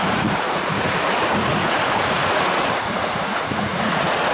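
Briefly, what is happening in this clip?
Small lake waves washing onto the beach, a steady hiss that swells and ebs.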